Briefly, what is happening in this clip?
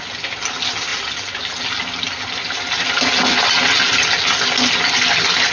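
Breaded chicken drumsticks deep-frying in oil in a pot.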